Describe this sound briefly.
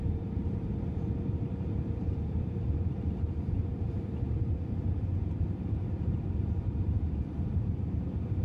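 Cabin noise inside an Airbus A320 with IAE V2500 engines, landing and rolling out on the runway.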